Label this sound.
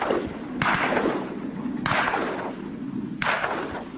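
shotgun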